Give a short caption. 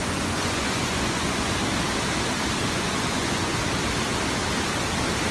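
The Rhine Falls, a large river waterfall: water plunging and rushing over the rocks in a loud, steady, unbroken rush.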